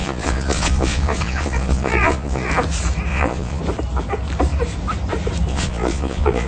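Newborn chocolate Labrador puppies suckling at their mother: many small wet clicking and smacking noises with several short, wavering high squeaks and whimpers. A steady low hum runs underneath.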